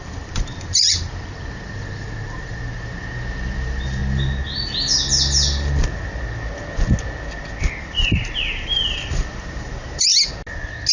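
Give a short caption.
Female papa-capim (yellow-bellied seedeater) calling.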